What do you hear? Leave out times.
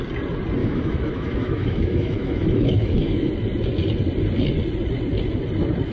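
Bicycle rolling along cracked asphalt: a steady low rumble of tyres and wind, broken by scattered sharp clicks.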